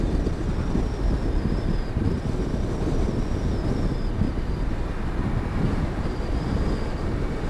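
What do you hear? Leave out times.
Steady road and tyre noise of a car driving, heard from inside the car, with a faint high whine that wavers and comes and goes.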